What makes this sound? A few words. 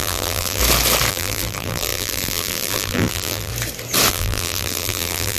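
plastic bag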